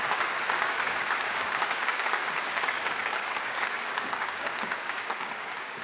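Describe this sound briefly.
A large crowd applauding: dense, even clapping that starts at once and slowly fades away.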